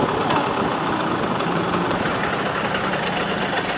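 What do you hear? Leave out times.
Small two-stroke engine of a 2005 Hero Puch Turbo GXL moped running steadily at low speed, heard from on the bike.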